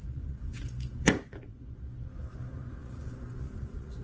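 Small knife blade cutting through soft glitter-coated glycerin soap: one sharp slicing crack about a second in, with a few fainter scrapes around it, over a steady low rumble.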